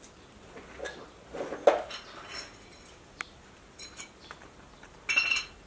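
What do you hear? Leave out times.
Crested porcupine eating, with irregular crunches and clicks as it chews.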